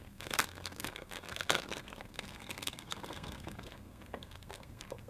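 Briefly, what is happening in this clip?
Clear plastic packaging bag crinkling and crackling as hands handle and open it and draw out small plastic bottles.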